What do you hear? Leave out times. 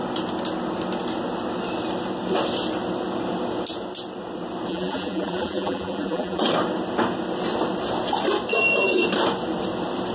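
Scattered clicks, taps and knocks of kitchen things being handled, irregular and sparse, over a steady low hum.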